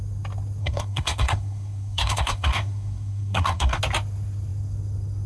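Computer keyboard keys being typed, entering a login password: short runs of faint key clicks with pauses between them, over a steady low hum.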